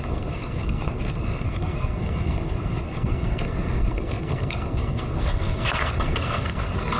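Low, steady wind rumble on the microphone, with a few short clicks and scrapes in the second half, the loudest about five and a half seconds in.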